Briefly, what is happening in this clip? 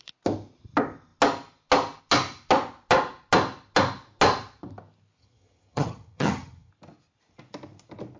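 Hammer striking tongue-and-groove pine wall boards.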